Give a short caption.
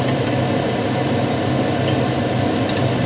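Chicken sizzling and simmering in its sauce in an enamel frying pan over a steady low hum. Now and then a metal slotted spatula clicks and taps against the pan.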